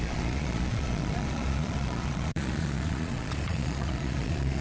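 Steady low rumble of street traffic, with a momentary break about halfway through and a couple of brief high clinks near the end.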